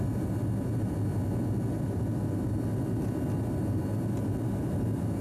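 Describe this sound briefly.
Lycoming ALF 502 turbofan engines of a BAe 146-100 at takeoff power, heard inside the cabin beside the engine during lift-off and climb: a loud, steady roar with a thin whine on top.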